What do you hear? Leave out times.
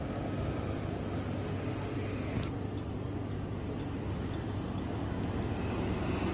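Steady low rumble of distant engine noise, with a few faint clicks.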